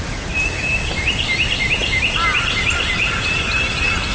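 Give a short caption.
Wild turkey gobbling, with songbirds singing and trilling over the top.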